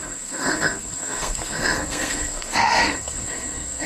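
Steady high-pitched insect drone, with a few soft noises and one louder, short noisy burst about three seconds in.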